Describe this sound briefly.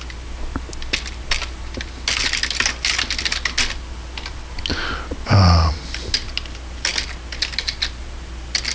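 Typing on a computer keyboard: faint, irregular key clicks coming in short bursts.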